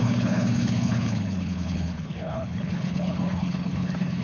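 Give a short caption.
Heavy 4x4 wrecker's engine working under load as it tows a dead Jeep CJ through mud on a strap.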